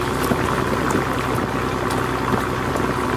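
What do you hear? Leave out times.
Engine of an old wooden fishing boat running steadily under way, a low even hum over a steady rushing noise.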